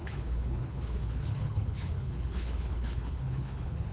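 A steady low rumble with a few faint taps.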